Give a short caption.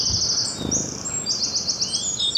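Woodland songbirds singing and calling, many high chirps overlapping.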